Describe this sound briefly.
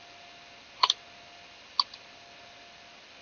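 A few isolated computer keyboard keystrokes over near silence.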